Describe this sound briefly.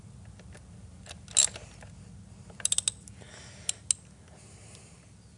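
Irregular sharp metallic clicks and clacks.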